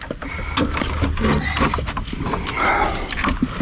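A few light knocks and rattles from a child's plastic low-rider trike as he climbs on and gets it rolling on asphalt, over a faint low rumble.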